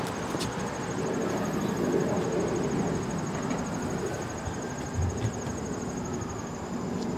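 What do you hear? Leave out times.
A road vehicle passing.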